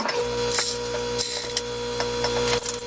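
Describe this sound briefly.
Steel lifting chains clinking and rattling as a sling and chain hoist are rigged onto a heavy steel shaft.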